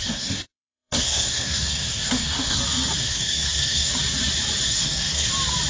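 Steady chorus of insects, a dense high buzzing, with a half-second break of total silence about half a second in.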